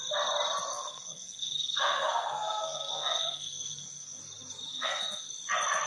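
Night insects, crickets, trilling steadily in a high, even chorus. Several soft, brief noises come and go over it.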